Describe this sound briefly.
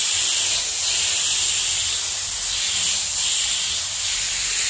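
SATA Mini Jet spray gun hissing as it sprays paint at very low air pressure, narrowed from a fan to a point and blown straight across the panel. The hiss is steady and swells and fades a little as the gun moves.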